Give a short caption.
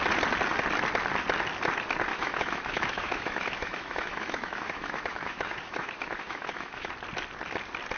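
Audience applauding: dense clapping that slowly grows quieter.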